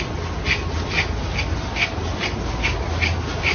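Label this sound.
hair stripping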